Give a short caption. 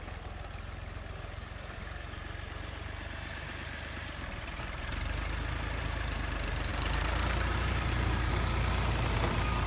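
Ghazi 480 tractor's diesel engine running steadily under load while its PTO-driven rotavator churns the soil.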